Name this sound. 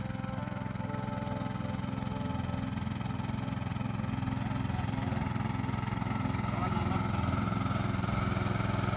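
tiller engine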